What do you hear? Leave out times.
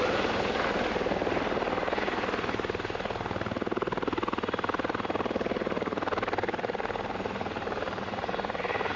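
Light turbine helicopter with a Fenestron tail rotor hovering low: steady rotor and turbine noise with a constant whine.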